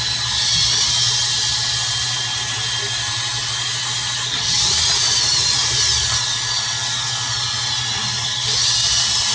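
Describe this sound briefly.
Hobby servo motors in a 3D-printed InMoov humanoid robot whining as they drive its head and arms through test moves.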